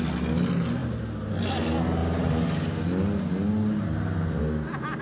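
Off-road 4x4's engine revving up and down under load as it climbs and crawls over a dirt mound, its pitch rising and falling repeatedly.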